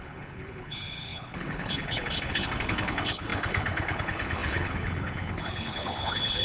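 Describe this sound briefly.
Street traffic with motorcycles passing and vehicle horns tooting several times.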